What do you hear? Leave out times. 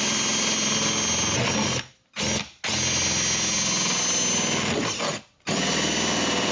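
Cordless drill enlarging a hole to 1¾ inch through a plastic ATV body panel. It runs in three long runs with brief stops between.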